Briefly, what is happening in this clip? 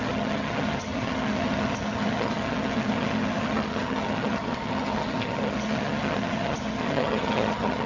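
1989 Finn-Power TP 3015 CNC turret punch press running under power: a steady machine hum with a few faint clicks.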